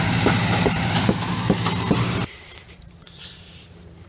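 Concrete pump's engine running steadily while pumping concrete, with five sharp knocks in an even rhythm about two and a half a second over it. The engine sound cuts off suddenly about two and a half seconds in, leaving only faint outdoor background.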